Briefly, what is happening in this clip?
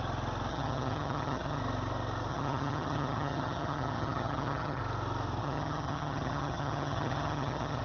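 ATV engine running steadily while the quad is ridden along a bumpy dirt trail.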